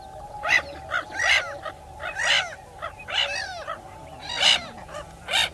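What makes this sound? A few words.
gull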